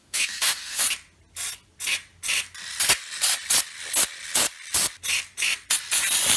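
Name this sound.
aerosol spray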